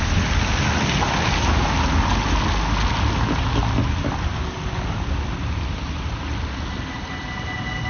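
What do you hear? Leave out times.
Road traffic passing over the crossing, a steady hiss and rumble of tyres and engines.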